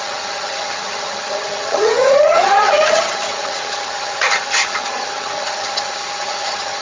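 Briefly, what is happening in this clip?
Scattered metallic clicks and knocks of a screwdriver and sheet-metal covers being taken off inside a mainframe cabinet.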